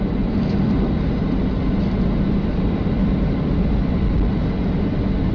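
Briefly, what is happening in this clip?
Jet airliner cabin noise heard from a seat over the wing: a steady rumble of the engines and the rolling aircraft.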